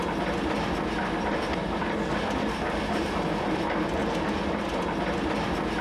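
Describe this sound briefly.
Cassoli RA C1 toilet-roll wrapping machine running, its cam discs, linkages and chain drive making a steady, rapid mechanical clatter.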